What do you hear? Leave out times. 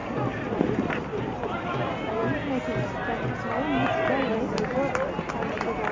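Live pitch-side sound of a field hockey match: players' and spectators' shouts and calls overlapping, with a few sharp knocks of stick on ball.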